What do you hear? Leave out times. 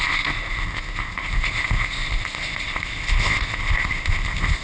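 Mountain bike riding fast down a dirt forest trail: tyres rumbling over the ground, with frequent sharp rattles and clacks from the bike over the bumps and wind rushing past.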